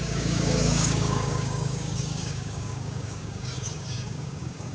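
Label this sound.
engine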